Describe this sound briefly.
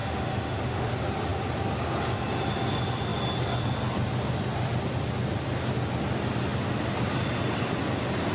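BNSF freight train rolling past with a steady, loud rumble of wheels on rail under a low drone.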